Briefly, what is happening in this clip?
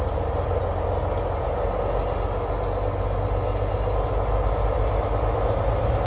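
Steady road and engine noise heard inside a moving vehicle's cabin: a continuous low rumble with tyre noise.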